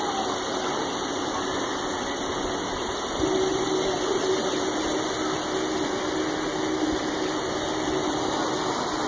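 Steady rush of river water, with a faint steady hum that grows a little louder about three seconds in.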